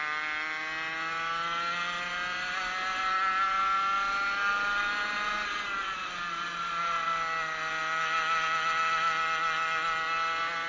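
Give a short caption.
A 100cc two-stroke racing kart engine heard from on board, running at racing revs.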